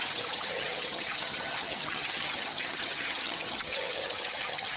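Steady rush of running or falling water, an even hiss with a few small clicks in it.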